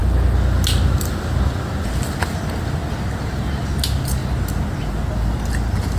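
A chacma baboon biting and chewing fruit and vegetables: scattered crisp clicks and crunches over a steady low rumble.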